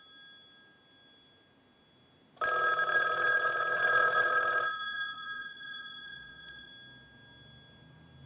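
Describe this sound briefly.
ITT 554 rotary dial wall telephone's bell ringing on a ring cycle from a telephone analyzer, as for an incoming call.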